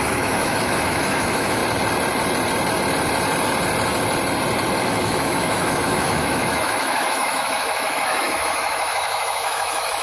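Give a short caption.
Fire engine's diesel engine running steadily with a loud, constant drone.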